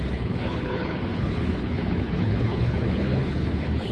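Steady low rumble of a moving vehicle, with a few faint steady tones over the noise.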